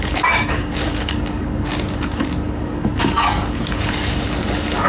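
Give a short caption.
Crinkling and rustling of tissue paper and plastic wrapping as a new sneaker is handled and unwrapped, in a few short spells.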